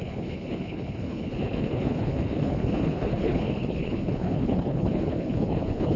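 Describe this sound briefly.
Driving noise picked up by a camera mounted on the outside of a car: wind rushing over the microphone with the car's road and engine rumble underneath.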